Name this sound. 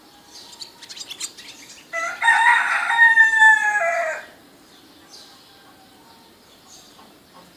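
rooster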